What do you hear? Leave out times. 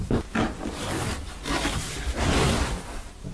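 Unboxing by hand: a cardboard box and its moulded pulp packing inserts rubbed, shifted and knocked, with plastic-wrapped parts rustling. Irregular stretches of rustling are broken by a handful of sharp taps and knocks.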